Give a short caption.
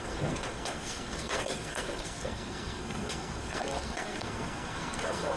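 Kitchen clatter at a soup stall.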